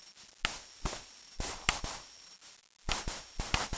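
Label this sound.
rain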